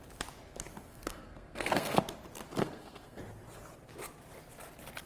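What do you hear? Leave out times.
Small cardboard box being opened by hand: packing tape torn in several short rips.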